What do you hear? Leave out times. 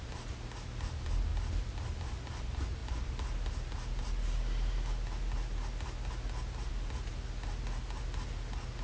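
Graphite pencil hatching on sketchbook paper: rapid, closely repeated short scratchy strokes as curved shading lines are laid down with a pencil going dull, over a steady low hum.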